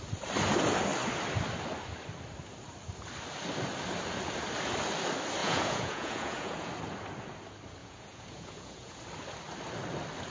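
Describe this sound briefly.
Small sea waves breaking and washing up a pebble beach.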